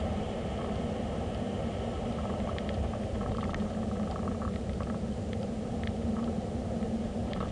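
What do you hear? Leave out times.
Steady road and engine noise of a moving car, with a constant hum and faint scattered ticks.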